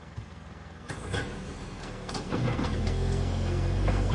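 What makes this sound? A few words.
backhoe loader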